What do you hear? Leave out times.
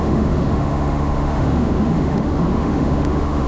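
Honda CG 160 Titan's single-cylinder four-stroke engine running at steady high revs while cruising at speed, with wind buffeting the microphone.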